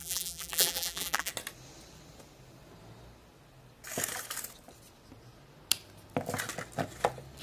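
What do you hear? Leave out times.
Foil wrapper of a chocolate egg crinkling and tearing in bursts as it is peeled off by hand.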